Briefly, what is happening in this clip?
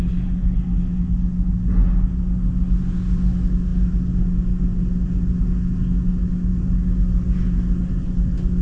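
A large passenger ferry's onboard machinery and ventilation, heard inside a cabin as a steady low rumble with a constant hum.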